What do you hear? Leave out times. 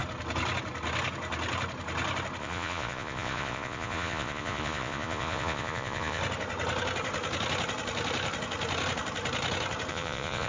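YaMZ-238 V8 diesel engine running just after starting.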